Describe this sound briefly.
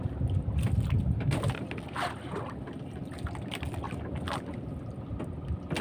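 Motorised outrigger fishing boat's engine running steadily, with occasional sharp knocks and clicks and gusts of wind on the microphone.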